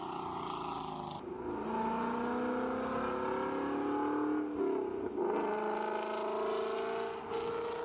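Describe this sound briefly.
Straight-piped Ford Mustang GT's V8 accelerating hard past the roadside, its exhaust note climbing through each gear and dropping at each shift. Several separate pulls follow one another, with abrupt cuts between them.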